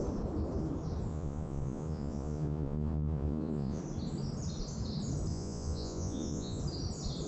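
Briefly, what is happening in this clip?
Small songbirds chirping and twittering, many quick high notes overlapping throughout, over a steady low background rumble.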